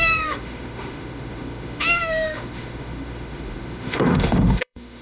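A cat meowing twice, two short meows about two seconds apart, each sliding slightly down in pitch, then a dull thud about four seconds in.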